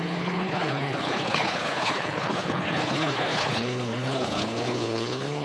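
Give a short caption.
Mitsubishi Lancer Evolution rally car's turbocharged four-cylinder engine running hard.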